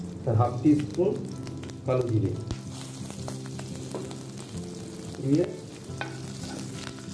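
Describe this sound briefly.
Chilies frying in hot mustard oil in a kadai, with a steel spatula stirring and scraping against the pan in scattered strokes.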